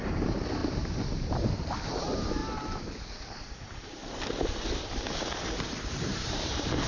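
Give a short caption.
Wind buffeting a GoPro's microphone during a fast run down a groomed ski slope, mixed with the hiss and scrape of sliding over packed snow. The rush swells and eases as the speed changes.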